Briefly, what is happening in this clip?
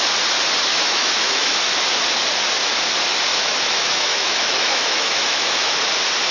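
Kegon Falls, a tall waterfall, sending up a steady, even rush of falling water.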